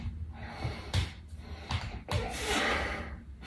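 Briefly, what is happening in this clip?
A man breathing hard in a series of heavy, forceful breaths while holding and changing bodybuilding poses.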